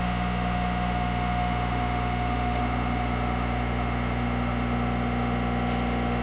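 Steady electrical hum with a constant higher tone above it, unchanging throughout.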